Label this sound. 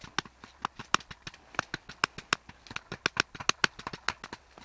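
knocking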